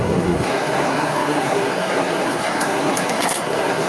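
Steady rushing of a blower fan, with a faint low rumble beneath it that stops under a second in. A few faint light clicks of handled metal parts come in the second half.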